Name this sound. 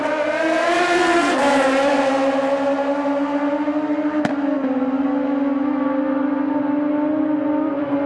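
race engine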